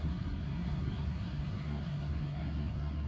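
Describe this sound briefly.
2017 Takeuchi TB240 mini excavator's diesel engine running under hydraulic load as the machine swings and works its arm, the engine note shifting as the load changes.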